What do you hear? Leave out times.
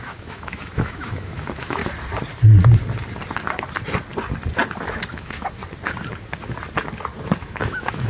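Two-week-old French Bulldog puppies suckling at their mother.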